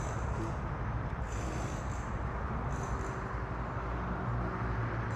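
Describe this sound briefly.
Steady road traffic noise with vehicle engines running, heard from inside a car.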